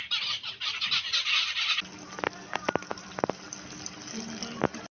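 Many birds chirping together in the trees outside a window. About two seconds in, this cuts to battered eggplant fritters (beguni) sizzling in hot oil in a wok, a steady hiss with sharp crackles and pops. The sound cuts off suddenly near the end.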